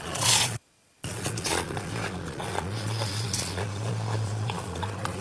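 Crisp fried breading of chicken strips crunching and crackling as a strip is pulled apart: a short crackle about half a second in, then faint scattered crackles over a low hum.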